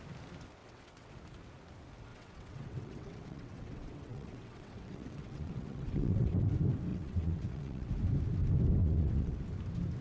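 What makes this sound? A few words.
thunderstorm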